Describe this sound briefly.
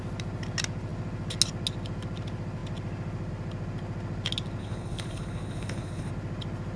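Screwdriver working a screw into a Thompson Center percussion muzzle-loader lock, giving a few scattered small metal clicks and taps over a steady low hum.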